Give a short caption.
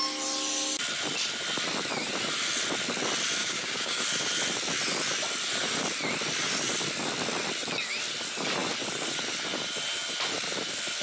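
Electric random orbital sander running on a hardwood door frame, a high motor whine that wavers as it works.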